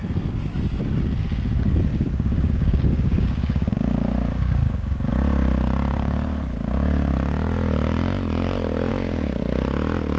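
Off-road motorcycle engine revving hard under load as the bike climbs a steep dirt slope, its note rising and falling with the throttle.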